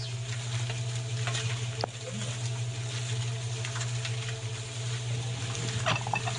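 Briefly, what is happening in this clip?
Wet cement slurry pouring and squelching in a small model footing trench, over a steady low hum.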